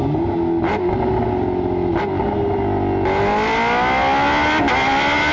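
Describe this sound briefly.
Kawasaki Ninja H2R's supercharged inline-four engine run hard on a dynamometer, its pitch climbing in long pulls through the gears and falling away as the throttle closes, several times over. Sharp pops come as the revs fall.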